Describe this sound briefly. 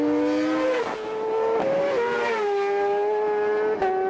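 Racing motorcycle engines running at high revs as a bike passes close.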